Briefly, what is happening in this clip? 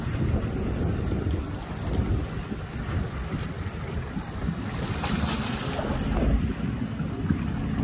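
Wind buffeting the microphone over choppy river water washing and lapping, in uneven gusty swells.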